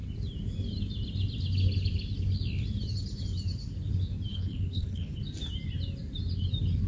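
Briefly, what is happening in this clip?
Several birds chirping and singing at once: many short, sliding chirps and a few buzzy trills, over a steady low background rumble.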